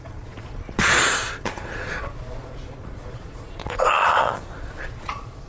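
A man's forceful, straining exhalations, two of them about three seconds apart and each about half a second long, one per rep of a heavy T-bar row. The first starts with a sharp knock.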